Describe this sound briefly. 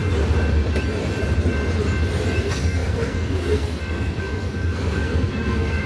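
Loaded covered hopper cars of a grain train rolling past at speed: a steady rumble with a continuous clatter of wheels over the rails.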